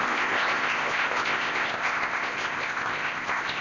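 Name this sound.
applause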